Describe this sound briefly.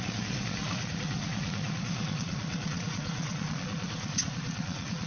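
An engine idling steadily with an even, rapid low pulse.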